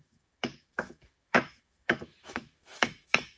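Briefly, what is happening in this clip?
Hole-saw-cut MDF discs clacking as they are set down and stacked one on another on a wooden workbench.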